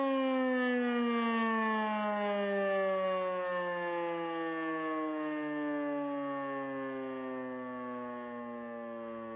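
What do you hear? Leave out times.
E57 electromechanical siren sounding the 'Feueralarm' test signal.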